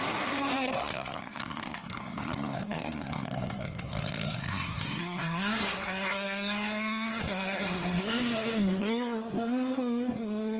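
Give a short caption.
Mini John Cooper Works WRC rally cars at racing speed, their turbocharged four-cylinder engines held high.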